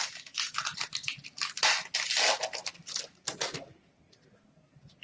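Foil wrapper of a 2015-16 Upper Deck Ice hockey card pack being torn open and crinkled by hand, a dense run of crackling rustles that stops about three and a half seconds in.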